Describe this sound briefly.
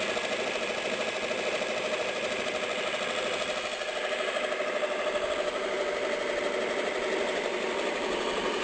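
Extol 500 W jigsaw, mounted upside down under a table as a scroll saw, running steadily with its blade reciprocating.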